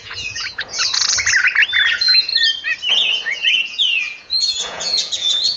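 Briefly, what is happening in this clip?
Several caged songbirds singing and chirping together, their whistled phrases and chirps overlapping in dense bursts with short lulls between.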